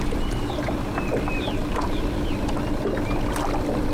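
Water lapping against a small fishing boat's hull while a crappie is reeled in on a bent rod. A few sharp clicks come through near the end, over a faint steady hum.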